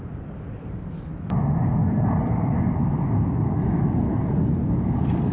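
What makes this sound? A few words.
engine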